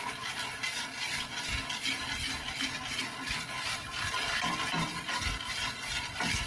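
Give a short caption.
A wooden spoon stirring and scraping coffee beans around a hot pan as they roast, the beans rattling across the pan.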